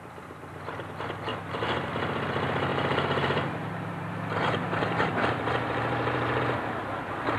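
Super stock pulling tractor's alcohol-burning engine running at the line. It is revved in surges, louder at about one to three and a half seconds in and again at about four and a half to six and a half seconds in.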